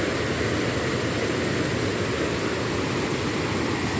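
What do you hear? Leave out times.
White water of a fast river rushing over rocks and a low cascade: a loud, steady, unbroken rush.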